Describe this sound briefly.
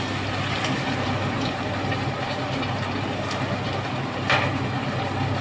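Canned sardines in tomato sauce sliding and plopping out of the tin into a pot of sautéing onions, over a steady low sizzle.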